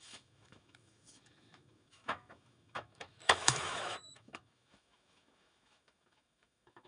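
Cordless drill-driver running briefly, under a second, driving a screw into the sheet-metal end of a light fixture. A few light knocks from handling the metal fixture come before it.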